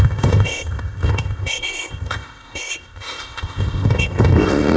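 Dirt bike engine running unevenly, then revving up near the end as the throttle is twisted. The engine runs despite the owner's fear that water got into the muffler.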